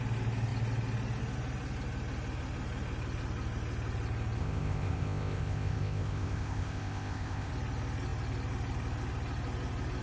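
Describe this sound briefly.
Massey Ferguson 5610 tractor's four-cylinder diesel engine running, heard from inside the cab, its low, steady note swelling and easing off several times.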